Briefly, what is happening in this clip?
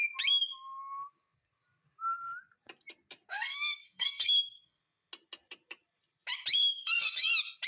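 Indian ringneck parakeets calling.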